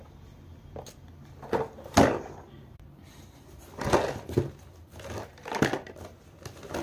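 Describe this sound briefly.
Cardboard box handled and plastic-film-wrapped PET canisters taken out and set down: irregular crinkling and rustling of plastic wrap, with scrapes and knocks of cardboard and plastic jars.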